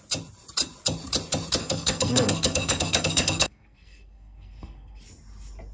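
A small Stuart model steam beam engine running after a flick of its flywheel, beating out a rapid train of sharp clicks that speeds up to about seven a second. The beat cuts off about three seconds in, leaving a faint hum and a few light clicks.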